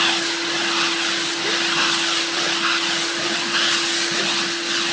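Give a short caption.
Steam cleaner wand jetting steam onto a carpeted car floor mat: a steady hiss with one constant tone running under it.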